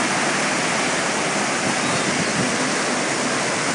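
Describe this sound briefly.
Atlantic Ocean surf breaking and washing up a sandy beach, a steady rush of waves.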